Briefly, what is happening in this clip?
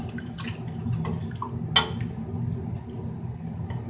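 Wooden spoon stirring a thin, watery curry in a steel pot: liquid sloshing.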